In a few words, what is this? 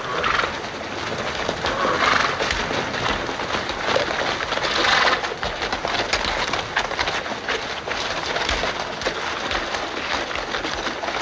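horse hooves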